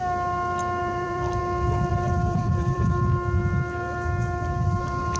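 Ship's horn of the vessel Lady Comeau III sounding one long blast at a single steady pitch, starting abruptly a moment in and holding without a break. A low rumble runs underneath.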